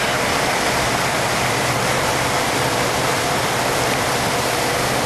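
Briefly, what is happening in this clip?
A 1976 Silverline boat's motor runs steadily under way, a faint even hum under a steady rushing noise of water and wind.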